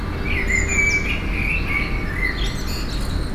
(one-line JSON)
{"title": "Lange Str., Hamm, Germany - noon bells", "date": "2020-04-07 11:57:00", "description": "two bells competing... ambience notably quieter due to stay-at-home... beyond corona, both bells happen to be in need of repair or reset...", "latitude": "51.67", "longitude": "7.80", "altitude": "65", "timezone": "Europe/Berlin"}